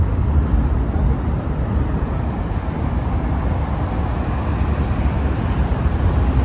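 Steady, dense traffic noise from a busy multi-lane city highway, an even wash of engines and tyres with heavy low-end rumble and no single vehicle standing out.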